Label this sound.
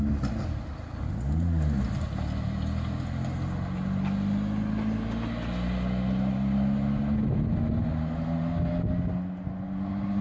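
race car engine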